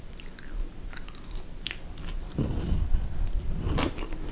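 A person chewing food close to the microphone: wet mouth clicks and small crunches, growing louder and fuller about two and a half seconds in.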